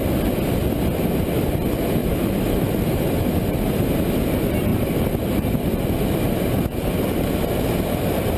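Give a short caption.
Steady loud rush of wind on the onboard camera with tyre rumble from a gravity kart coasting downhill on asphalt, with no engine.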